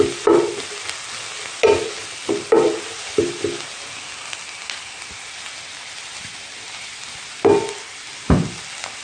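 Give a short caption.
Sliced mushrooms frying in a pan, stirred with a wooden spatula.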